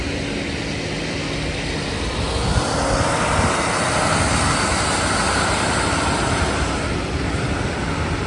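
Fire engine driving slowly past close by: its engine and tyre noise swells from about two and a half seconds in and fades away near the end. A steady low hum runs underneath.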